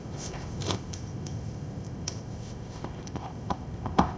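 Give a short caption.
Scattered light clicks and taps of a small precision screwdriver on the screws and bottom cover of a laptop as the screws are checked for tightness.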